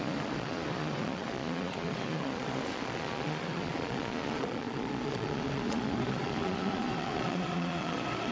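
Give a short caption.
Washington Metro train running in an underground station.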